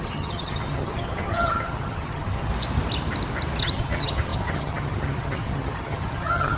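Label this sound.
bird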